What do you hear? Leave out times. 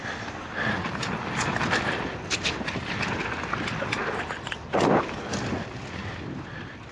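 Polygon Siskiu N9 mountain bike rolling fast down a dirt trail.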